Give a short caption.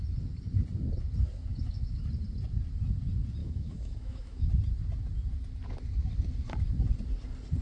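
Hoofbeats of a horse trotting on sand footing, over a steady low rumble.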